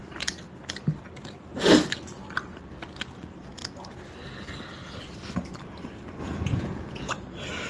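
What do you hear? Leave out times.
Close-up eating sounds: a man chewing, with small mouth clicks and the soft rustle of naan being torn by hand.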